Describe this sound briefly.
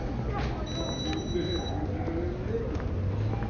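Pedestrian street ambience with passers-by talking.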